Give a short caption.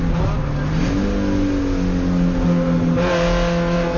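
Spec Miata race car's four-cylinder engine heard from inside the cockpit, running hard at high revs with its pitch slowly climbing under throttle.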